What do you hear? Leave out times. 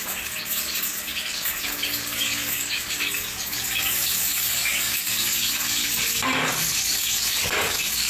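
Kitchen noise: a steady hiss with scattered clinks and knocks of pots and utensils.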